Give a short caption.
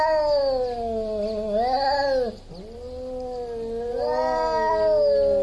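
Male tabby cats caterwauling in a territorial standoff: loud, long, wavering yowls, the threat calls of tomcats about to fight.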